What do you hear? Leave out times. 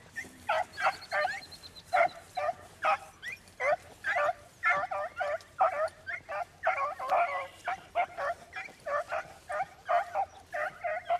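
Beagles baying, the cry hounds give while running a rabbit's scent trail.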